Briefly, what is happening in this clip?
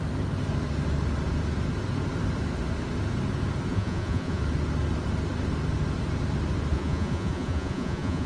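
Shoe repair finishing machine running steadily, its motor-driven shaft of sanding and buffing wheels giving a low, even hum.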